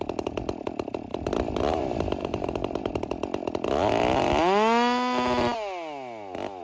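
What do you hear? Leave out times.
Holzfforma G366 two-stroke chainsaw, with a swapped carburetor and opened-up muffler, running and being revved.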